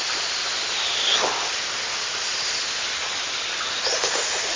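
Steady rushing hiss of a small waterfall falling onto rock. A few faint high whistling sounds ride over it, one falling in pitch about a second in.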